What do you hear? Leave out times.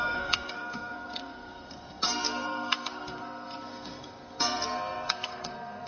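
Black Forest dumpling eater automaton clock running.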